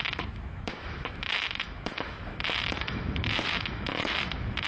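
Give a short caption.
Celtic Fireworks Hyperglow multi-shot firework firing: a rapid string of sharp bangs as the shots launch and break, mixed with short bursts of hissing crackle from the bursting stars.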